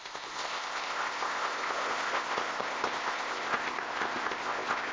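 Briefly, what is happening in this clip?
Large assembly of standing delegates applauding.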